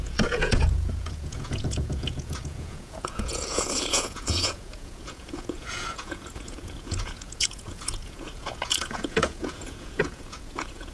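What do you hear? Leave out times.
Close-up eating of chicken noodle soup: steady chewing, three long noisy slurps of noodles, and a few sharp clicks of chopsticks and spoon against the ceramic bowl.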